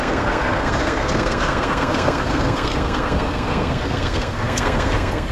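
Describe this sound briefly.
Wind rushing over the microphone of an on-bike camera and a downhill mountain bike's knobby tyres rolling fast over loose gravel and rock.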